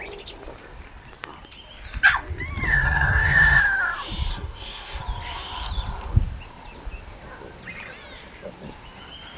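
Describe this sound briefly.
Tiny lion cubs mewing with high, falling calls among bird calls in the bush, with a few low rumbles.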